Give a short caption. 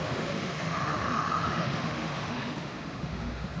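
Model train running on a layout's track.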